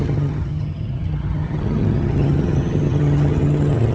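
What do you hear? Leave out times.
Straight-piped Freightliner Classic XL semi-truck engine pulling up through the gears of a manual transmission. The exhaust note rises in pitch with each pull and drops back at each of several gear changes, with a faint high whistle rising and falling along with it.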